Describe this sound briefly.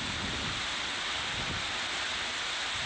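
Heavy monsoon rain pouring steadily.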